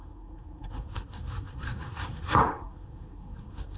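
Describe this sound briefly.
Chef's knife dicing an onion on a wooden cutting board: runs of quick, light taps of the blade on the board.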